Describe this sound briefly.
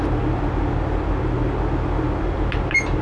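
Action camera button beeps as the on-screen menus are stepped through: a series of short, high, identical beeps at irregular intervals, often in quick pairs or threes, some with a faint button click. A steady low hum runs underneath.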